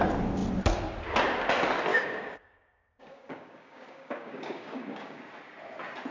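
Scuffling of a struggle, with a heavy thud about a second in, that cuts off abruptly partway through. Afterwards a much quieter background with a few light knocks.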